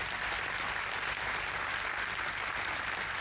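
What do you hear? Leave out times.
A large audience applauding: many hands clapping together in a dense, steady wash.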